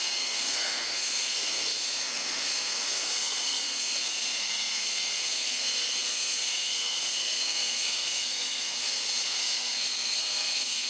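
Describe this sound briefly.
Steady, loud running-machinery noise: a continuous high hiss with a few steady high-pitched whine tones, unchanging throughout.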